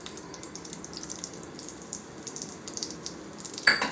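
Ghee sizzling and crackling in a small kadai as crushed black pepper, cumin and ginger fry in it, with one louder sharp snap near the end.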